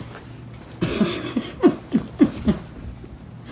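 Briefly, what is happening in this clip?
Dogs play-fighting.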